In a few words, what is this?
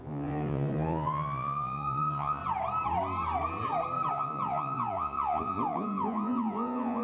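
police siren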